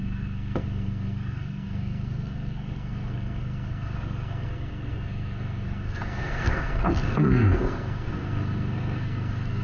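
A steady low motor hum runs throughout. A single click comes about half a second in, and a short sound falling steeply in pitch stands out about three-quarters of the way through.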